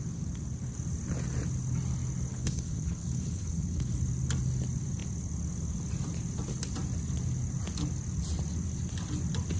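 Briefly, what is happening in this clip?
Steady chorus of crickets, a high even trill, with scattered faint clicks and ticks over it.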